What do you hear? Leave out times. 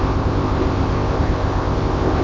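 Yamaha Fazer 250's single-cylinder engine running at a steady highway cruise, mixed with the steady rush of wind and road noise over the rider's microphone.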